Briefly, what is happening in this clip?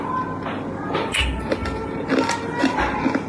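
Fingernails tapping on a smartphone screen: scattered soft clicks at an uneven pace.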